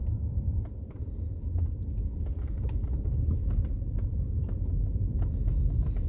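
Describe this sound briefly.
Car road and engine noise heard from inside the cabin while driving.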